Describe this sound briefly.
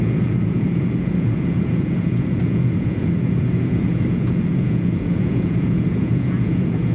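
Cabin noise inside a Boeing 737-800 airliner on approach: the steady drone of the jet engines and rushing air, with a low hum and a faint high whine running through it.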